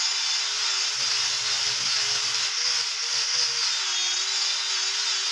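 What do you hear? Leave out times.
Three bursts of quick hammer taps on a particle-board bed panel.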